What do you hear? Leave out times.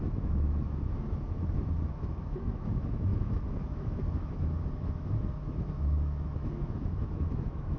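Kawasaki Versys 650's parallel-twin engine running steadily while cruising at highway speed, under a heavy low rumble of wind on the helmet-mounted microphone.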